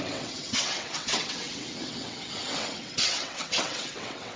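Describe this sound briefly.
Pneumatic reinforcing-mesh welding machine running.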